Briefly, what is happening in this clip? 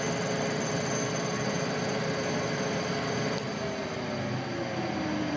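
Milling machine cutting inside a flange's bore with a solid carbide, titanium-nitride-coated end mill, a steady machining noise.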